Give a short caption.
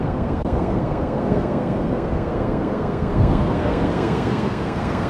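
Surf washing onto a beach, a steady rush of waves, with wind buffeting the microphone.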